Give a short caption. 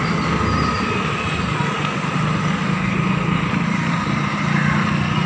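Outdoor ambience.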